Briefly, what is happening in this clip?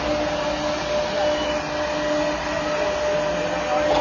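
Road-rail lorry running along the railway track close by: a steady engine drone with a low hum over the rolling noise of its rail wheels.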